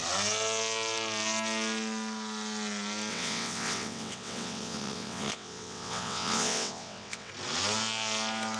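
Radio-control aerobatic model plane's motor and propeller buzzing at high revs, its pitch dipping and rising twice with throttle changes. A sharp click sounds about halfway through.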